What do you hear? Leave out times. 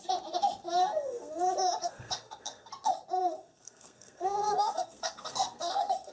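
A baby laughing hard in repeated high-pitched fits, breaking off briefly a couple of times between them.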